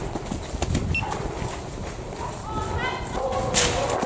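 Hounds crying and distant shouting around a farm barn, with wind rumbling on the microphone. A rising yelp comes about three seconds in, and a horse gives a short snort near the end.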